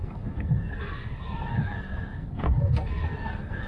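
Spinning reel cranked steadily, its gears whirring with a faint wavering tone, as a hooked fish is wound up against the line through deep water. Low wind and water noise underneath, with a couple of sharp clicks a little before three seconds in.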